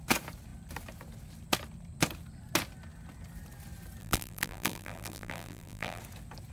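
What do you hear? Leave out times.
A blade chopping through woody shrub stems at their base.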